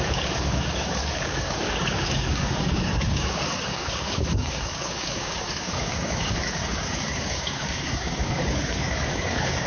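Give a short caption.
Heavy rain pouring steadily in a storm, a constant dense hiss, with a low rumble that comes and goes and three brief low thumps.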